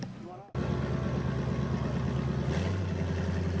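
A short bit of speech, then after a cut a flat-fender Jeep's engine running steadily at low revs. A deeper tone joins in a little before three seconds in.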